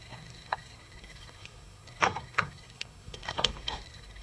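Metal parts of a home-made Browning M2 replica clicking and knocking as they are handled by hand: a few scattered clicks, a cluster of them in the middle, and the sharpest knock near the end.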